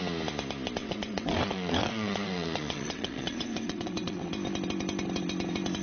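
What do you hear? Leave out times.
Farmertec 288 aftermarket two-stroke chainsaw, run without bar and chain, catching on the pull and running. The throttle is blipped again and again, each rev falling back to a fast idle.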